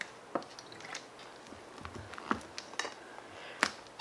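Clear plastic utensil stirring and scraping a wet white-glue slime mixture on a paper plate as activator is mixed in: soft squelches and irregular small clicks.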